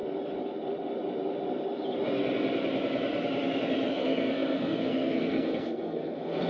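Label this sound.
RC car motor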